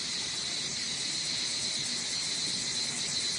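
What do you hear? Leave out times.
Steady insect chorus: an unbroken, high-pitched shrill buzz holding one pitch.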